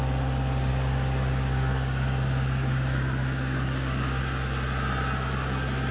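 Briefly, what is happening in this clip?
Compact tractor engine running steadily while its front loader moves logs.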